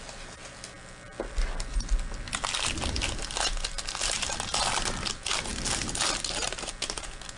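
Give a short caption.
Foil trading-card pack wrapper of a 2021 Bowman Draft jumbo pack being torn open and crinkled by hand.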